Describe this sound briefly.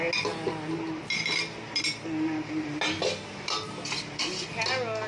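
A metal utensil stirring food in a cooking pot, scraping and clinking against the pot with many sharp clinks.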